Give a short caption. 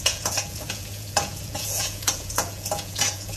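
Perforated steel spoon stirring onions, cashews and dal frying in oil in a stainless steel kadai.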